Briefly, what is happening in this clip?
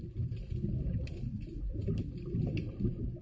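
Underwater sound of a diver's breathing: exhaust bubbles gurgling in a low, uneven rumble.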